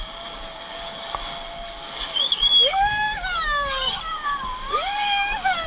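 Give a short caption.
River water rushing and splashing around an inflatable raft running small rapids.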